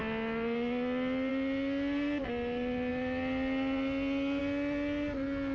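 Motorcycle engine accelerating hard, heard from the bike itself, with its pitch climbing steadily and dropping sharply at two upshifts, about two and a half seconds in and again near the end. A low rush of wind and road noise runs under it.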